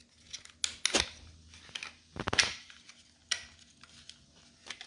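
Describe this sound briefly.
Plastic clips of a Yuneec Mantis Q drone's body shell snapping into place as the top cover is pressed on by hand: a string of irregular sharp clicks amid plastic handling rustle.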